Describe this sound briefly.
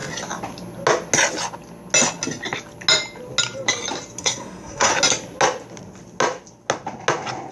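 Metal forks and spoons clinking and tapping against ceramic plates and bowls during a meal, in many irregular sharp clinks, some with a short ring.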